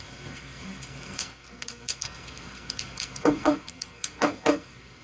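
A flashlight's push-button switch being clicked over and over, about a dozen quick sharp clicks in irregular succession, as the light fails to come on.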